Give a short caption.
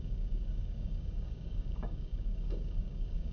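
Steady low room rumble with no speech, and a few faint ticks.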